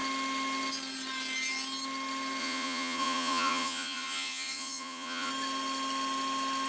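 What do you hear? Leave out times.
Spindle shaper running with a Co-Matic power feeder pushing boards past the cutter, which profiles one board after another. Under the steady machine whine.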